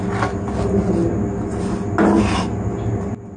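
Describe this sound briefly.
Metal spoon clinking and scraping against a non-stick frying pan as a naan is lifted, turned and pressed while it cooks. There are a handful of separate clinks.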